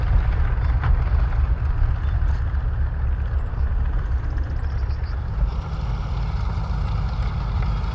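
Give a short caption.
B-25 Mitchell's twin Wright R-2600 radial engines running, a deep steady rumble.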